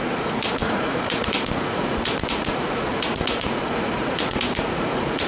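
Tail-cap clicky switch of a Maratac 2AA flashlight, clicked repeatedly in quick clusters of about four clicks, roughly once a second. The clicks are the double-clicks that cycle the light through its three brightness levels.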